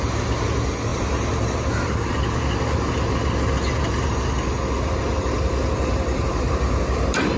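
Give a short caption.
Diesel locomotive engine running with a steady low rumble during coupling to passenger coaches.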